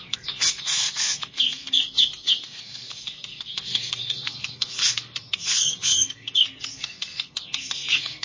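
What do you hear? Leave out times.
Grey-cheeked bulbul (cucak jenggot) calling: loud, sharp repeated notes and chattering runs.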